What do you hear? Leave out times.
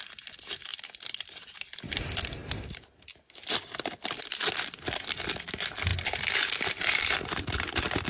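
Plastic wrapper of a Donruss baseball card pack crinkling in the hands and being torn open at its top seam.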